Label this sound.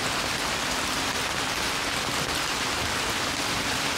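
ambient hiss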